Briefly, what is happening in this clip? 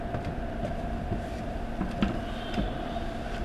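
Steady low rumble and hiss with a faint continuous hum and a few light clicks: the background noise of a room.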